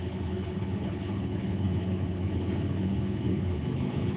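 Steady low background rumble with a faint, even hum.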